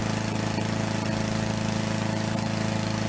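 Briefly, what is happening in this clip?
Small gasoline engine of a walk-behind lawn mower running steadily at one constant speed while the mower stands still.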